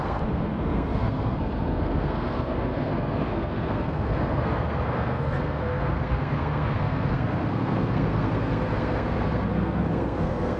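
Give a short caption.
Road traffic passing at a roundabout.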